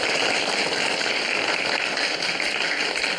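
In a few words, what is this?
applause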